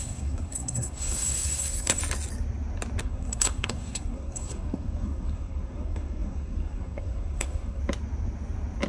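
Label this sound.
beads pouring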